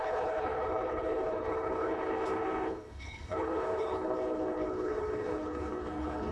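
Amtrak passenger train led by two GE Genesis P42DC diesel locomotives passing close by, its multi-chime air horn sounding two long blasts with a short break about three seconds in, over the rumble of the engines and wheels.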